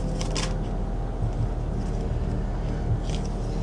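Tarot cards being handled as a card is drawn from the deck: a few brief scratchy slides and flicks of card stock near the start and again about three seconds in.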